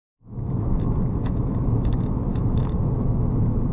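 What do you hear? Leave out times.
Wind buffeting the microphone of a camera mounted on the outside of a moving car, with the tyres hissing through shallow water on the flooded salt.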